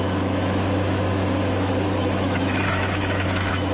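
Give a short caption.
Wood chipper's engine running steadily at a constant speed.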